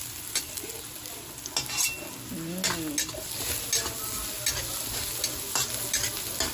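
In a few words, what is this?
frying garlic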